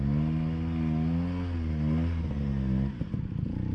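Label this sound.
dirt bike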